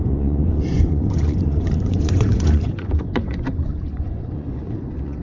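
Water splashing as a hooked fish is lifted out of the water onto a kayak, followed by a few sharp knocks and clicks, over a steady wind rumble on the microphone.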